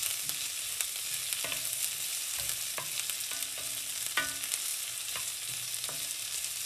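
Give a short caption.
Sliced onion, carrot and chilli sizzling in olive oil in an enamelled cast-iron pan, with a steady hiss and scattered clicks and scrapes as a wooden spatula stirs them.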